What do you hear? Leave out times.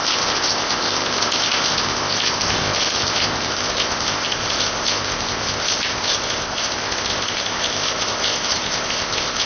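Steady rain falling: an even hiss thick with many small, separate drop hits.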